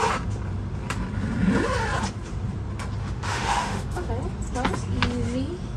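A soft fabric suitcase being zipped and pressed shut, with a few short rasping zipper strokes and a brief vocal effort sound among them. Faint steady tones come in near the end.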